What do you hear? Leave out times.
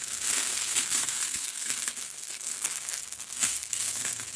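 Cellophane wrap around a head of iceberg lettuce crinkling as a hand pulls at it to open it.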